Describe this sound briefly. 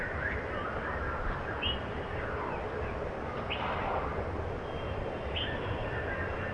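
Small songbirds chirping and calling, with short high notes and quick slurred calls scattered through, over steady low background noise.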